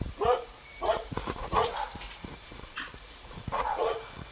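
Dog barking in short barks, four or so spread over the few seconds, with scattered light knocks between them.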